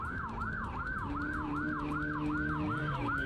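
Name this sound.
siren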